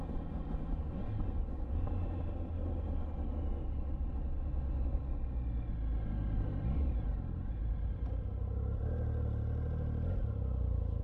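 Triumph Speed Triple 1050 three-cylinder engine with an Arrow exhaust, running while the motorcycle is ridden, under rumbling wind on the helmet microphone. The engine note shifts in pitch around the middle, then runs lower and steadier in the last few seconds.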